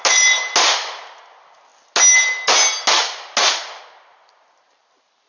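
Six pistol shots from a Smith & Wesson M&P40 Compact (.40 S&W): two about half a second apart, then after a pause a quicker string of four, each echoing away through the trees.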